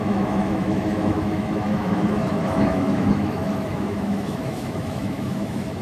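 Steady drone of a twin-engine propeller seaplane passing over the water, a low hum with a few held tones that slowly fades.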